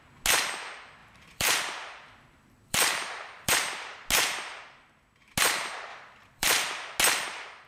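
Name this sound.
rifle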